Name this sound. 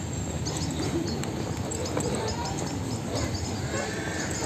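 birds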